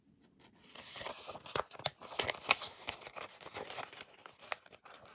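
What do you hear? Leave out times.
Stickers being peeled by hand off their backing sheet: scattered short crackling peels and paper rustles.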